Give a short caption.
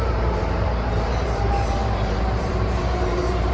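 MTR M-train electric multiple unit running in a tunnel, with a steady low rumble of wheels and car body.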